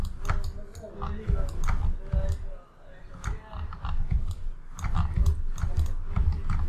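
Irregular clicks from a computer mouse and keyboard, a few a second, with dull low thumps.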